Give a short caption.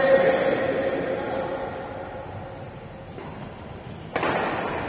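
Badminton rackets hitting a shuttlecock: several sharp cracks spaced irregularly through a rally, each echoing in the hall, with players' voices between them.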